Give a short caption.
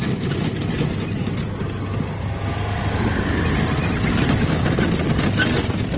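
Engine of a small utility vehicle towing a train of barrel carts, with the carts' wheels rolling over wood chips.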